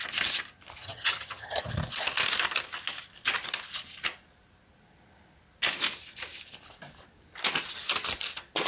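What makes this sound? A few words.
notebook pages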